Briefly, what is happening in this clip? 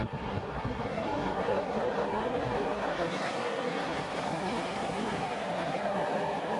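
A class 123 electric locomotive hauling a freight train passes close by.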